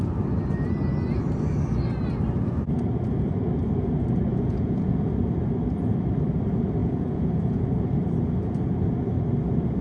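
Steady rushing roar inside an Airbus airliner's cabin, the noise of the engines and airflow.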